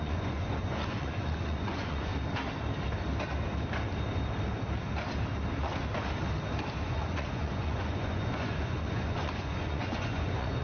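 Empty passenger coaches being shunted past at close range: a steady low rumble of the running gear, with sharp wheel clacks over the rail joints about once or twice a second.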